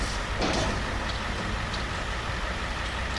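Steady low rumble of outdoor background noise, with a short clatter about three-quarters of half a second in.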